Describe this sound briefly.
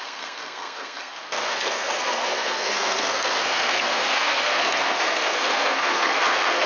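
Garden-railway model train running past on its track, with a steady clatter of wheels on the rails.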